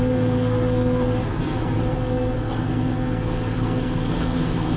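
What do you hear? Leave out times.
Caterpillar 432F2 backhoe loader's diesel engine and hydraulics running steadily under load while the backhoe digs, heard from inside the cab, with a steady whine over the engine drone.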